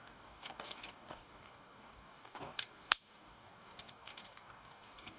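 Wood fire crackling with scattered small pops over a faint hiss, and one sharp, loud click about three seconds in.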